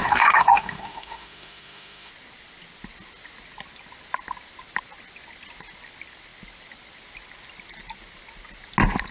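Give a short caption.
Underwater near silence broken by three short bubbling gurgles of gas escaping from a diver's breathing gear.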